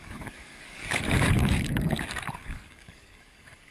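Ocean wave breaking and washing over a camera held in the surf: a loud rush of churning water starting about a second in and dying away about two and a half seconds in, leaving a quieter wash of surf.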